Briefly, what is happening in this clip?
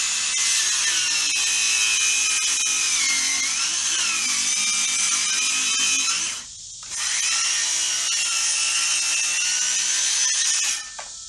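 Cordless circular saw ripping a long board lengthwise.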